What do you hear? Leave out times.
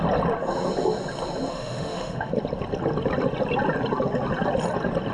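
Underwater breathing through a scuba regulator.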